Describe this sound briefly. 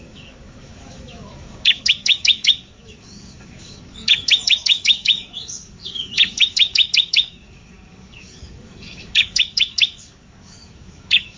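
Bar-winged prinia (ciblek) singing its rapid drilling trill.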